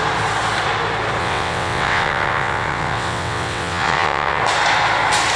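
Ice rink arena ambience: a steady machine hum under a wash of noise that grows louder about three and a half seconds in.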